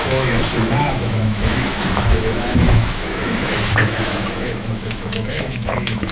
Ascolto il tuo cuore, città. I listen to your heart, city. Chapter XIII - Postal office and shopping in the time of COVID19 Soundwalk
Wednesday March 18 2020. Walking to Postal Office and shopping, San Salvario district, Turin, eight day of emergency disposition due to the epidemic of COVID19.
Start at 10:45 a.m. end at 11:20 a.m. duration of recording 35'03''
The entire path is associated with a synchronized GPS track recorded in the (kml, gpx, kmz) files downloadable here:
18 March 2020, 10:45